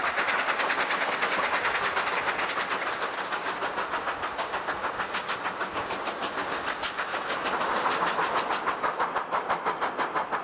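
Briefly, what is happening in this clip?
Steam locomotive exhaust chuffing in a fast, even rhythm as the engine works hard up a steep grade. The sound changes abruptly a few times where the recording is cut.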